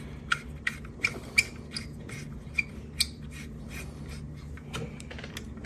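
A T-handle Allen key turning and snugging the headlight mounting bolts: a string of small, irregular metal clicks and light scrapes.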